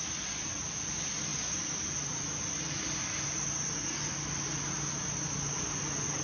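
Steady high-pitched insect drone, with a low steady hum joining about one and a half seconds in.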